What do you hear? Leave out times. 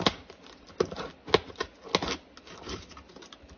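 A small cardboard shipping box being handled and worked open by hand: a string of irregular clicks, taps and scrapes on the cardboard and tape.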